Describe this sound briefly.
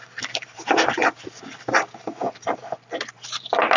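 Trading cards and card packs being handled on a tabletop: irregular light rustling and clicking.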